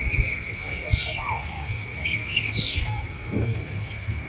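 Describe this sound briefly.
Evening insect chorus, a steady high-pitched buzz with a thin steady tone below it, with many short bird chirps and whistles scattered over it.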